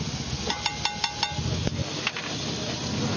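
A metal spatula rattles rapidly against the hot iron tawa about half a second in: some six ringing metallic clacks in under a second, then two single knocks. Underneath are the sizzle of the griddle and a steady low rumble of traffic.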